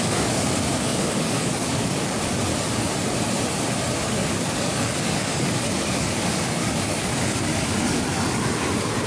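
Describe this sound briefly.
Mountain waterfall: a steady, loud rush of white water tumbling over rocks.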